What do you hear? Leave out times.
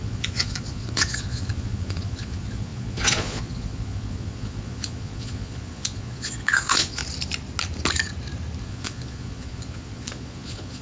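Scattered sharp clicks and snaps of small plastic containers and add-ins being handled and opened over trays of glossy slime, a dozen or so in short clusters with quiet stretches between.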